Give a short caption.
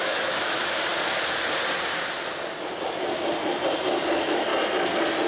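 Three-rail O-gauge model trains rolling past close by: a steady clatter and whir of the cars' wheels on the track and the locomotives' motors.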